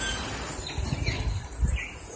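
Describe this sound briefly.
A flock of American robins giving many short, high chirps and call notes, overlapping and scattered through the whole stretch, over a low rumble.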